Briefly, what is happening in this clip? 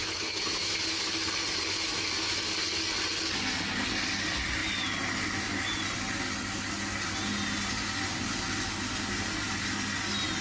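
A kitten lapping water in a bathtub, faint ticks over a low hum.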